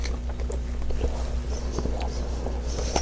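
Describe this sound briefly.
Close-up eating sounds: a person chewing and biting pieces of Iraqi pacha (stuffed tripe with chickpeas).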